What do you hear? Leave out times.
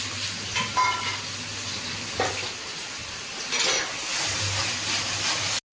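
Onion paste sizzling as it is added to hot oil and tomato masala in a kadai and stirred with a wooden spatula, with a few sharp clinks of the spatula.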